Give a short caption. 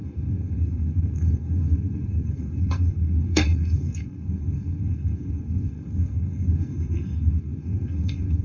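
Spoon and fork clinking and scraping now and then on a ceramic plate of rice, as scattered sharp clicks over a steady low hum.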